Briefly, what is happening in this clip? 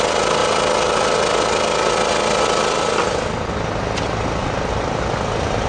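A motor running steadily, with a couple of steady tones over a mechanical drone.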